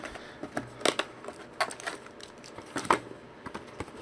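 Hands handling a cardboard hobby box and foil-wrapped trading-card packs: irregular crinkles and small sharp clicks, a few louder ones near the start, about a second in and about three seconds in.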